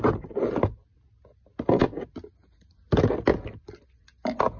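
Cosmetic boxes, tubes and bottles being handled and set down into a crowded drawer: several short bursts of rustling and scraping, with a sharp clack about two seconds in.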